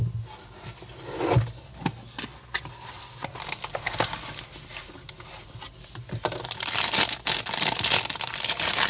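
A cardboard box handled and opened, with a few knocks and scrapes, then thin plastic packaging bags crinkling and rustling as a brass-finish door lever handle is unwrapped. The crinkling is loudest in the last few seconds.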